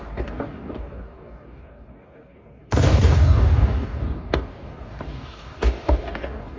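Aerial firework shells bursting. A sharp bang just after the start is followed by a few smaller cracks that fade away. About two and a half seconds in comes a much louder, deep boom that rolls on for over a second, then scattered single cracks.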